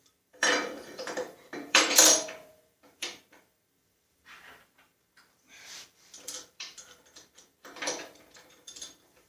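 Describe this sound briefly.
Metal parts of an older Delta bandsaw being handled and fitted together as the upper frame is fastened onto a riser block.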